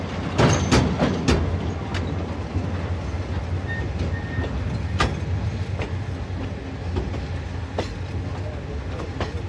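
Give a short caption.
Passenger train running along the track, heard from beside an open carriage.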